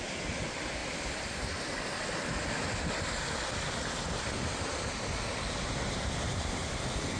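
Shallow mountain stream rushing and splashing over rocks through small rapids: a steady, even rush of water.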